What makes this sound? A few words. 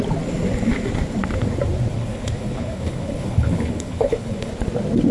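scuba bubbles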